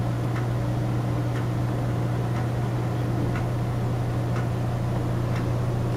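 Clock ticking faintly, about once a second, over a steady low hum.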